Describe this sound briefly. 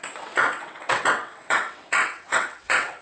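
Small plastic game balls of a 4 Gewinnt Action (Connect Four bounce) game bouncing on a hard tabletop and clattering into the plastic grid. The balls make many quick, sharp pinging taps in runs of bounces.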